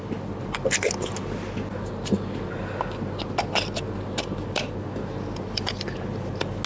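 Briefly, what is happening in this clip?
Scattered sharp plastic clicks and taps as a GoPro Hero 11 action camera and its battery are handled.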